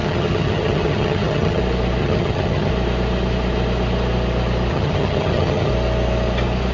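Tractor engine running steadily at an even speed, with a thin steady whine running along with it.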